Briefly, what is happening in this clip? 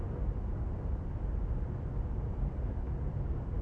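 Steady low rumble of a ship's engines and machinery heard on the bridge, with a faint steady hum over it.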